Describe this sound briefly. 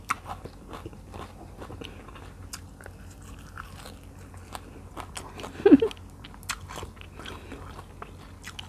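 Close-up chewing of a mouthful of spicy tilapia larb and sticky rice: small wet clicks and crunches throughout.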